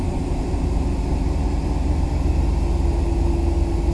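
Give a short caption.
Steady low engine rumble, the drone of a transport craft.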